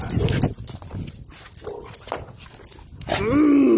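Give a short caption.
Scuffling and clicking as dogs jump about.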